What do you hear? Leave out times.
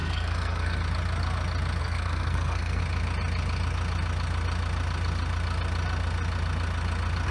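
JCB 3DX backhoe loader's 4.8-litre naturally aspirated four-cylinder diesel running steadily at low revs while the machine works its hydraulic arms.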